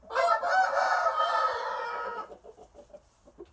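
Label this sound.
rooster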